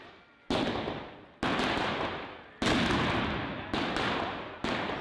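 Mascletà firecrackers (masclets) going off in the street: about six loud bangs, roughly one a second, each dying away slowly before the next.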